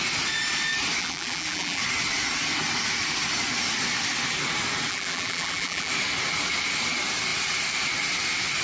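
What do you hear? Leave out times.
Rotary bottled-water filling and capping machine running: a steady mechanical whir with a hiss.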